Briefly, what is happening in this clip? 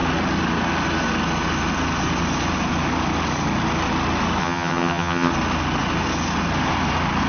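Leonardo AW169 twin-turbine helicopter running on the ground with its rotors turning before takeoff: a steady high turbine whine over the rotor noise.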